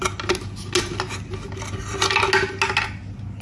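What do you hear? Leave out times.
Parts of a plastic water bottle being handled: the handle, strap and small plastic straw pieces click, clatter and rustle against a table in several short bursts, over a low steady hum.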